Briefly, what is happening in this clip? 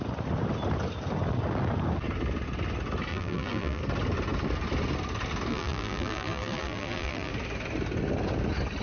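Diesel engines of an excavator and farm tractors running steadily, swelling and easing off now and then, with several abrupt shifts in the sound.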